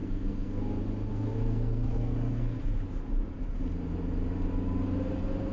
Rijeka, Croatia, Drive Around Block - Drive Around Block